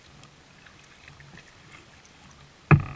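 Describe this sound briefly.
Plastic kayak being paddled along calm water.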